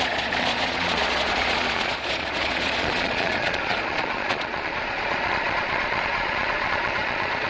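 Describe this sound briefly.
Kawasaki ZZ-R1100's inline-four engine running as the bike is ridden along, its note shifting pitch several times, under a steady rush of wind on the bike-mounted microphone.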